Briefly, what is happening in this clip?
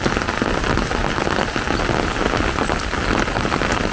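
Steady rain falling on an umbrella held overhead, a dense, irregular run of close drop ticks.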